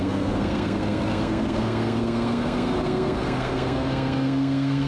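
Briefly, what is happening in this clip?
Kart engine running continuously, its pitch rising and falling with the revs.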